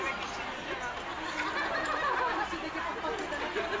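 Diners' chatter: several voices talking at once in an indistinct babble.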